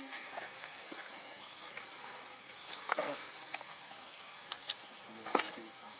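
Steady high-pitched insect drone, with a couple of brief, faint voices about two and a half and five seconds in.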